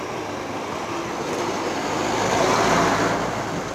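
Motorcycle on the move: rushing wind and road noise over the rider's camera microphone with a low engine hum underneath, the rush swelling and easing off around the third second.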